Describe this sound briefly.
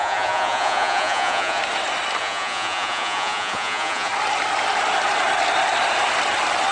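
Audience applauding.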